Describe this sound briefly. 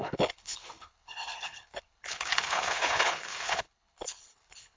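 A run of short cooking sounds: corn kernels popping and rattling in a pan, a spatula scraping and stirring a bubbling, sizzling butter-and-sugar mixture, and caramel-coated popcorn rustling as gloved hands toss it.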